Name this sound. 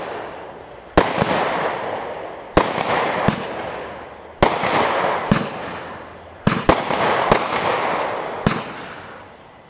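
fireworks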